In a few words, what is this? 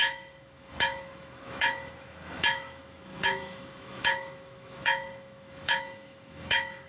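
hammer on anvil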